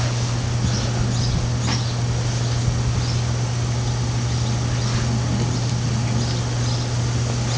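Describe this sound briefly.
A bee swarm clustered in a tree, buzzing as a steady low hum.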